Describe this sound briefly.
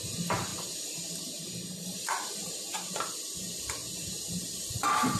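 Scattered light clicks and knocks of a steel vessel against a ceramic bowl as raw chicken pieces are tipped into the bowl and moved about by hand.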